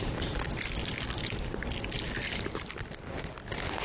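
Vinegar poured from a small glass measuring cup onto sliced cucumbers in a glass bowl, a faint trickle with small clicks. Near the end come a few light clicks as the glass cup is set down on the countertop.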